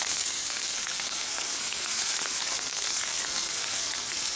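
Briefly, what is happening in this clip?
Steady rain falling, with many small ticks of drops striking surfaces.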